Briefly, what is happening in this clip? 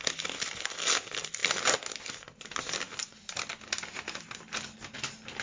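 Gift wrapping crinkling and tearing as a small present is unwrapped by hand: dense rustling broken by many sharp crackles.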